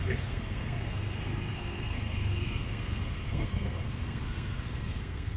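A vehicle's engine running at low speed with road noise, heard from the moving vehicle as a steady low rumble.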